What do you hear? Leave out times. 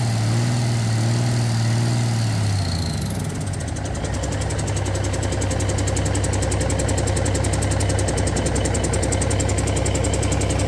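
1986 Cummins small-cam NH/NT 855 fourteen-litre six-cylinder diesel running on a test run, idling steadily.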